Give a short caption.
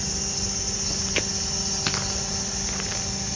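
Cicadas droning in a steady high-pitched summer chorus.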